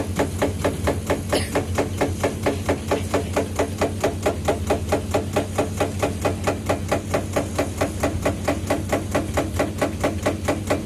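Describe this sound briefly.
A quick, even run of mechanical hammer blows over a steady engine drone.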